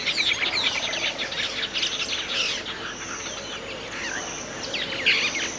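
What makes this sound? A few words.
birds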